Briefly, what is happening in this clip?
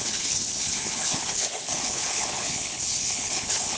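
Compressed-air blow gun hissing steadily as it blows debris out of a seized engine's cylinders.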